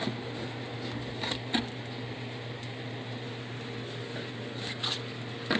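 Steady low mechanical hum and hiss of kitchen equipment around a gas range, with a few light clicks and knocks of handling scattered through it.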